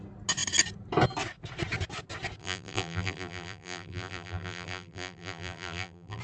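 Wire balloon whisk stirring dry flour mix in a mixing bowl: a quick, even run of scratchy strokes, about four or five a second, with a louder knock about half a second in.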